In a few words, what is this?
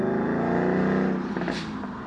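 car engine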